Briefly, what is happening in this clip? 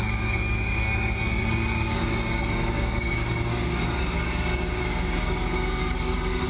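Race car engine heard from inside the cockpit, pulling hard as speed builds, its pitch climbing steadily.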